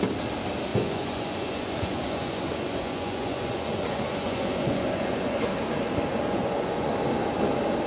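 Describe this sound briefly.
Steady jet-turbine whine over a loud rushing roar of aircraft on an airport apron, with several high steady tones held throughout.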